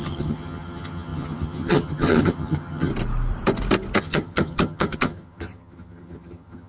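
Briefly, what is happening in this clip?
A hand tool working on the metal of a junked car door: rustling and scattered knocks and clanks.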